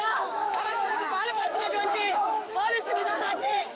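Several women speaking loudly and at once in raised, high-pitched voices, with crowd chatter around them.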